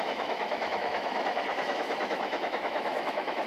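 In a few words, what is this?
steam train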